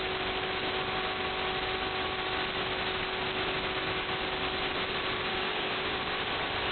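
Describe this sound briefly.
Steady static hiss with a few faint, unchanging hum tones: the noise of an analog FPV video link's audio channel, picked up by the receiver and recorded with the video.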